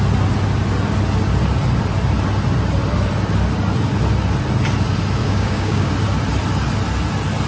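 Dough divider machine running, a steady low mechanical hum and rumble.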